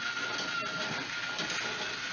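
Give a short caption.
Wooden gears of a kinetic model steam locomotive turning, a steady clicking, ratchet-like clatter of wooden teeth.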